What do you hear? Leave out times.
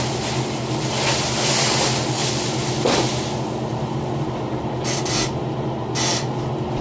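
Steady low electrical or mechanical hum with hiss, broken by a few short clicks and bumps.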